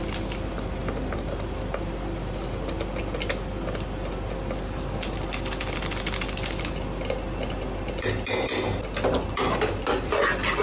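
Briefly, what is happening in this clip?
Metal spoon clattering and scraping against a cooking pot as food is stirred, in quick irregular strokes.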